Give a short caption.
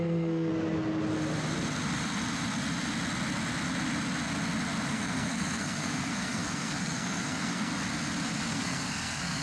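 Single-engine turboprop flying low overhead: its propeller and engine drone grows louder and falls in pitch as it passes.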